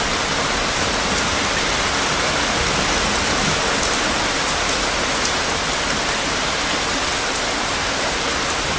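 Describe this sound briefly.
Steady heavy rain.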